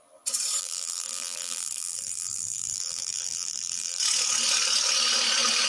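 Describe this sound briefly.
Turning gouge cutting into the face of a sycamore platter spinning on a wood lathe, hollowing out the centre, with a steady hum from the lathe underneath.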